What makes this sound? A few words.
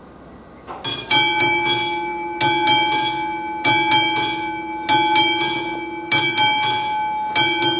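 crossing bell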